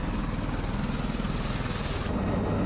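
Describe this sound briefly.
UH-1Y Venom helicopter running, its rotor and twin turboshaft engines making a loud, steady noise.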